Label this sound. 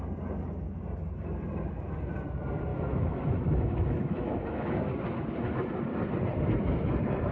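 jet aircraft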